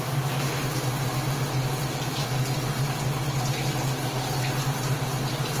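A steady hiss with a constant low hum underneath and a few faint ticks.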